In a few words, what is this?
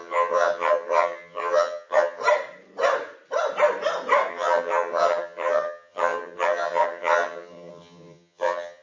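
dog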